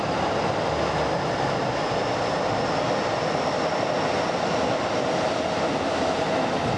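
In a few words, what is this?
rumble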